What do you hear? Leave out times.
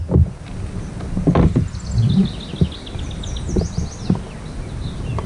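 Wind buffeting the microphone in uneven gusts.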